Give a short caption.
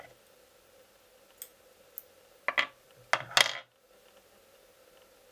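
Handling noise at a fly-tying bench.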